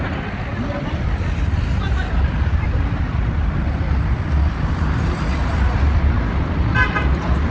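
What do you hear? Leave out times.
Night street ambience.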